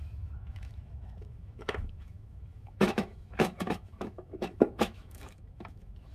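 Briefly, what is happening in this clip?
Thin steel transformer core plates clinking and clattering as they are pulled out one by one and dropped onto a pile of plates.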